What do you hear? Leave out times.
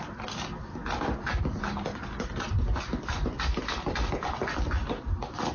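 A utensil stirring seasoned flour in a plastic container.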